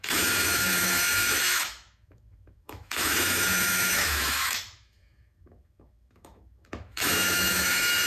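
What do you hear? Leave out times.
DeWalt Xtreme cordless drill with a 5/64 bit drilling pilot holes through a steel spring hinge's screw holes. It runs in short spurts.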